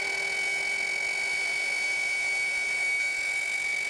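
DeWalt D26204K compact router running at speed with a steady high whine, its 6 mm straight cutter routing a groove into a board as it is pushed along a guide rail. A dust extractor runs with it.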